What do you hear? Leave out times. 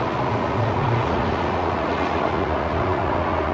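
Distant road traffic: a steady rumble and hiss of vehicles.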